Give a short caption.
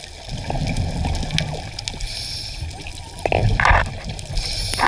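Muffled underwater sound from a diver's camera: low rumbling water noise with scattered sharp knocks and a few short louder bursts.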